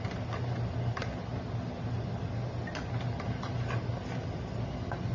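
A steady low mechanical hum, with a few faint light clicks and taps over it.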